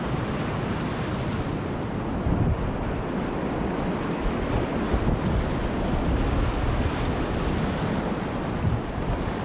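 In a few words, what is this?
river rapids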